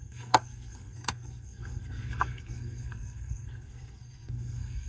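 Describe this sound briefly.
Scattered sharp plastic clicks and taps as the wiring connector is unplugged from a mass airflow sensor and a small screwdriver works on the sensor's mounting screws, over a low steady hum.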